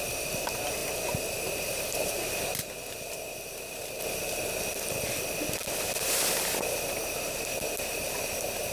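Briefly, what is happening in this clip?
Wood fire burning in a mini fire pit.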